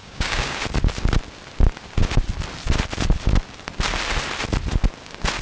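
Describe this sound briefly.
78 rpm shellac record turning with the stylus in the lead-out groove after the last note: steady surface hiss and crackle.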